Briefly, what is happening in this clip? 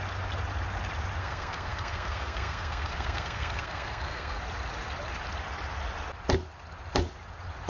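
Pond waterfall splashing steadily into a partly frozen garden pond.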